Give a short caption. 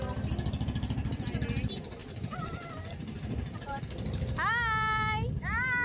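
Small engine of a motorised outrigger boat (bangka) running steadily as it tows a floating cottage.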